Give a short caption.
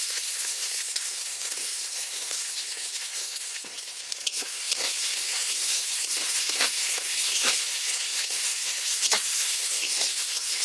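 Chopped onions hitting hot mustard oil in a kadai and sizzling as they fry, stirred with a spatula that scrapes the pan in repeated strokes.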